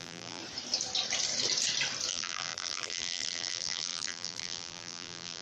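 Hot milk tea poured from the pan through a mesh tea strainer into a steel vessel: a faint trickling splash that starts about a second in and stops near the five-second mark.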